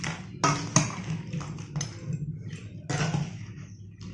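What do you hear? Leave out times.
Steel ladle clinking and scraping against a stainless-steel kadai and plate while crab curry is served. There are a few separate sharp clinks.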